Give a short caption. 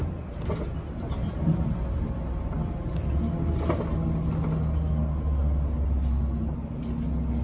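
Inside a 2012 NABI Metro 45C CNG transit bus underway: the steady low drone of its Cummins Westport L9N natural-gas engine, with engine and drivetrain whine slowly rising and falling in pitch. Frequent short rattles and knocks come from the cabin.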